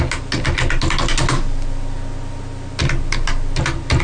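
Typing on a computer keyboard: a quick run of about a dozen keystrokes in the first second and a half, then a pause and a few more keystrokes near the end.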